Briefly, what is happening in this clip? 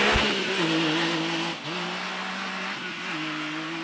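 A four-wheel-drive safari race car's engine running at steady revs with about three brief dips, fading as the car moves away.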